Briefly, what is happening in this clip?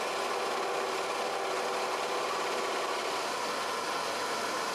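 Axminster AW405FS scroll saw running steadily, its No. 5 modified-geometry blade cutting small leg details into a 17 mm tulipwood block.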